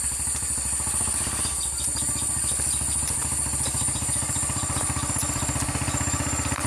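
Motorcycle engine running as the bike rides along: a steady, rapid low pulsing that grows slightly louder toward the end.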